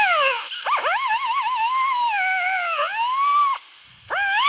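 Pneumatic 90-degree cut-off wheel cutting through the AC accumulator line, a high whine that rises and falls in pitch as the wheel loads in the cut. It dips briefly just after a second and stops for about half a second around three and a half seconds in.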